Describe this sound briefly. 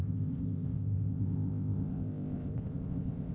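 Sport motorcycle engine running under load on a twisty road, its pitch repeatedly rising and dropping with throttle and gear changes, over a steady rush of noise.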